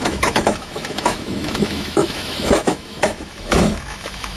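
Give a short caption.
Clicks and knocks of people climbing out of a car: door latches, doors and bodies bumping the interior, in a string of short sharp sounds.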